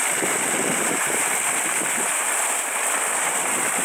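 Fountain jets pouring and splashing steadily into a stone basin's pool.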